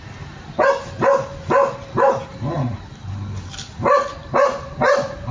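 A dog barking: five sharp barks in quick succession, the last one weaker, a short pause, then four more.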